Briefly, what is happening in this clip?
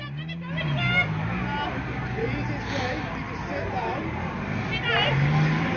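Indistinct voices of people talking, with background chatter over a steady outdoor hum; no clear words.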